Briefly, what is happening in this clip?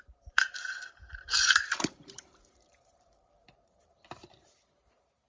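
Small die-cast toy car handled with light clicks.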